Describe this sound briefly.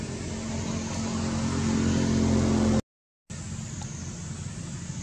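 A motor vehicle engine runs with a steady low hum and grows louder.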